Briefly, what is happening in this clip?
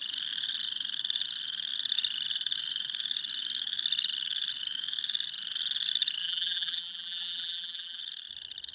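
Dense spring chorus of small frogs: many overlapping short, rising trilled calls repeating without pause. The uploader calls the chorus "the crickets".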